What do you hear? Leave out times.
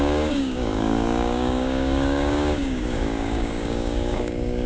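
Motorcycle engine running steadily.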